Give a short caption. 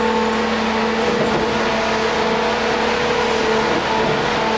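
ITC 312 H1 tunnel heading machine running under load with a steady humming whine.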